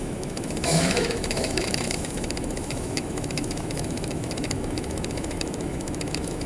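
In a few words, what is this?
room noise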